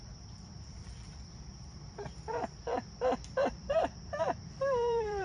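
Steady high insect chirring. About two seconds in, six short pitched sounds come in quick succession, then a long pitched sound falls slowly in pitch near the end and is the loudest thing heard.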